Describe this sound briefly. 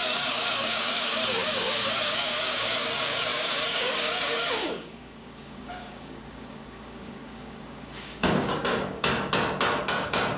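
Small handheld disc grinder grinding down fresh welds on steel body panel, its pitch wavering as it bites.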